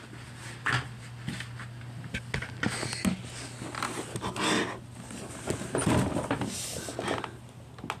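Handling noise as a phone camera is moved about and set down: scattered knocks, taps and rustles, the loudest knock about five and a half seconds in, over a faint low steady hum.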